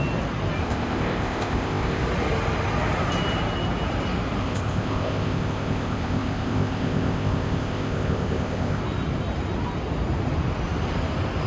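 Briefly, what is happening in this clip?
Steady urban vehicle noise: a continuous, even rumble and hiss with no single event standing out.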